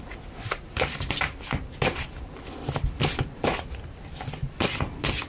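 A deck of oracle cards being shuffled by hand: quiet, irregular clicks and slaps of cards, about three a second.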